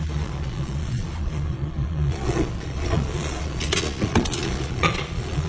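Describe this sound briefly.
Steady low hum of the OceanGate submersible's machinery heard inside its cabin.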